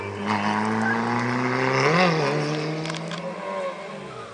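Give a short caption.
Peugeot 106 slalom car's engine revved hard, its pitch climbing and dropping over and over as the driver works the throttle and gears through the cone chicanes.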